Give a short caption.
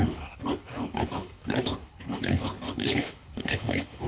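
Wild boar grunting repeatedly.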